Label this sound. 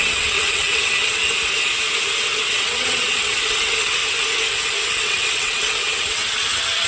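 power tool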